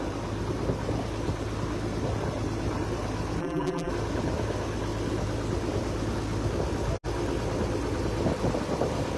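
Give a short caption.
A river ferry boat's engine running steadily while the boat is under way.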